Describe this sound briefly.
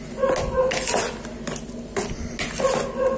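Thick semolina batter being stirred with a silicone spatula in a plastic bowl.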